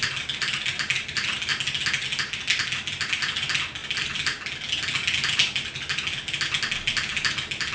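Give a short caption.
Continuous typing on a custom mechanical keyboard: DN Ryujin case, polycarbonate plate, MX Brown tactile switches lubed with 205g0, DCS white-on-black keycaps and TX stabilizers.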